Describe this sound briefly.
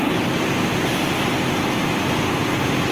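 Loud, steady machinery noise of a running egg tray (paper pulp moulding) plant: blowers, fans and motors droning together with a low hum.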